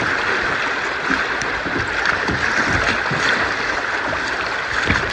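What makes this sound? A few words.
river rapids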